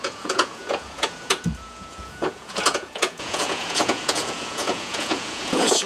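Irregular mechanical clicking and knocking from work underneath a Mercedes-Benz's front bumper as it is fastened back onto the car, growing into a denser, noisier clatter over the last few seconds.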